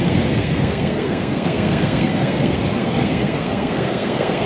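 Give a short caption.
Ocean surf breaking and washing up a sandy beach in a steady rush, with wind on the microphone.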